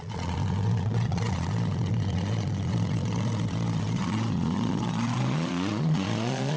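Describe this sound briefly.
LS V8 engine of a rock-crawling buggy revving up and down under load on a steep climb.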